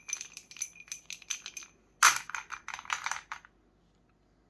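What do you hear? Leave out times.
Sticks of chalk clicking and clattering against each other and the plate as they are handled and lined up, in repeated bursts of light clicks with a faint ringing.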